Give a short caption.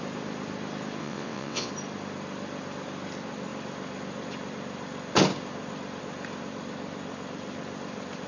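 Mitsubishi 3000GT Spyder's V6 engine running as the car pulls up and settles to a steady idle hum.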